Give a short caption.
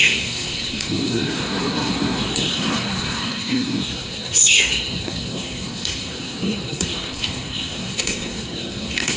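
Giant panda chewing bamboo, with scattered crisp crunches and clicks as the stems and leaves break.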